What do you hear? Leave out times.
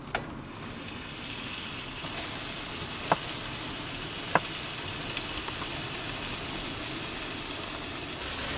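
Ground meat sizzling steadily in a skillet on a wood stove, with a handful of sharp clicks scattered through it.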